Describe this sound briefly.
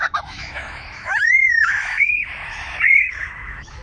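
Male superb lyrebird singing.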